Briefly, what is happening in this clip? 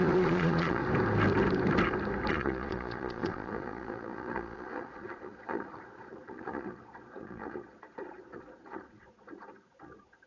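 35 hp tiller outboard motor running at speed.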